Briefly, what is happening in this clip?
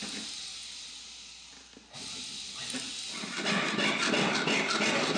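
Jeweller's hand tools working a thin 18K gold sheet on a wooden bench pin.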